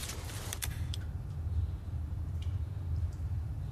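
A low steady rumble with a few sharp clicks: two close together just under a second in, then fainter ticks later.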